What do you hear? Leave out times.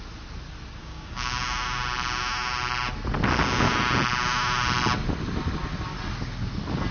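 Truck air horns sounding a series of steady blasts.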